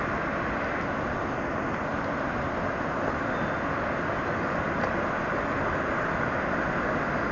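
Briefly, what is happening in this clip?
Waterfall of glacial meltwater plunging down a rock cliff: a steady, even rush of falling water heard from across the valley.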